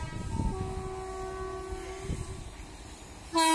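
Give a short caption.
WAP-7 electric locomotive's air horn sounding as the train approaches.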